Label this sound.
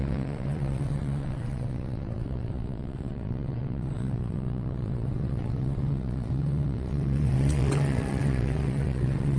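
vehicle engine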